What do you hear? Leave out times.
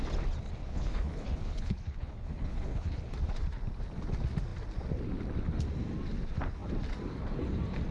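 Wind buffeting a helmet-mounted camera microphone as a mountain bike descends a dirt singletrack at speed, with a steady rumble of tyres over the trail and a few scattered sharp clicks and rattles from the bike.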